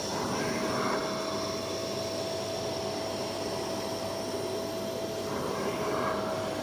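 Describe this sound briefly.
Spray-extraction vacuum cleaner running steadily with a constant motor whine, its clear upholstery nozzle drawn in slow strokes over a carpet car mat.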